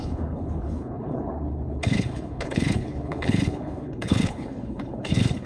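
Stihl gas chainsaw being pull-started: from about two seconds in, five quick pulls on the recoil starter cord, each a short burst of the engine turning over without yet catching.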